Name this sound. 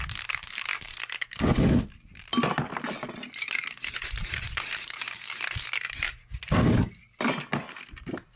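spray paint can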